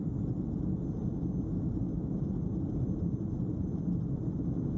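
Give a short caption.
Steady cabin noise of a Boeing 767-300ER in the climb after takeoff: jet engines and rushing air heard inside the passenger cabin, even and unchanging, with a faint steady high whine above it.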